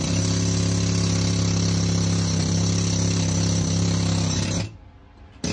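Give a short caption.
Pneumatic chipping hammer, run off an air compressor, hammering rapidly against rock to chip a niche into the wall of a mine drift.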